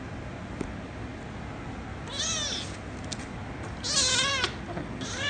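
Kitten meowing three times, high-pitched calls that each rise and fall in pitch, about a second apart; the middle meow is the loudest.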